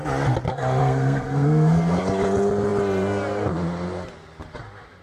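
Alpine A110 rally car accelerating hard out of a hairpin, with a few sharp cracks in the first second, then the engine note climbing in pitch and holding before it fades as the car drives away.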